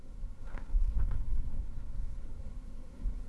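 Steady low electrical hum with a low rumble, and a few faint taps of an Apple Pencil tip on the iPad's glass screen about half a second in.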